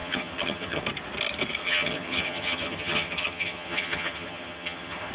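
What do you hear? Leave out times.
Irregular light clicks, knocks and rattles of hand work on the shift handle of a 2014 Jeep Grand Cherokee as it is wiggled and pried to pop it off its lever. The handle stays stuck because its retaining screw is not yet fully out.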